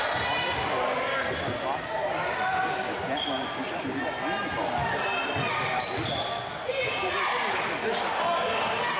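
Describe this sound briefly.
Basketball game in a gymnasium: a ball being dribbled on the hardwood court, with overlapping voices from spectators and players throughout.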